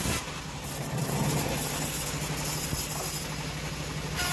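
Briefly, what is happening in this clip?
Homemade band sawmill ripping a teak board lengthwise: the machine runs with a steady low hum under the hiss of the blade cutting through the wood. The sound drops briefly a few times.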